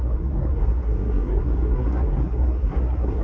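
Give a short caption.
Wind buffeting the microphone of a camera on a moving bicycle, a loud steady low rumble, with a noisy hiss of riding over the road beneath it.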